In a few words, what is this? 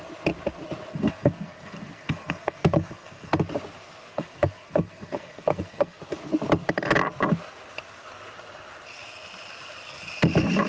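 toy train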